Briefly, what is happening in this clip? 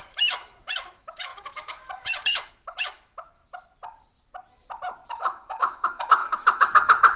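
Chukar partridge calling.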